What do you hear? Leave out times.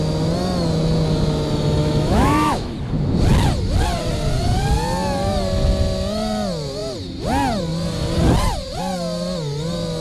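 An FPV racing quadcopter's 2207 brushless motors whine, the pitch rising and falling with the throttle.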